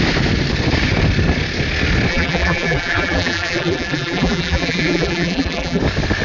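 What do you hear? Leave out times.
Hero Xpulse 200's single-cylinder engine running as the bike is ridden, its sound uneven, with wind rumbling on the microphone.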